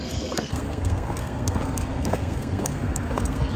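Footsteps walking briskly on a concrete footpath, a regular light tapping, over a steady low rumble of wind and handling on a hand-held phone microphone.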